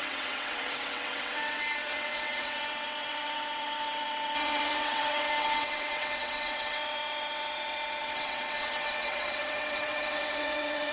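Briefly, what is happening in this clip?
Home-built CNC router's spindle running with a steady whine of several fixed tones while its cutter mills the outer contour of a 10 mm compact laminate panel.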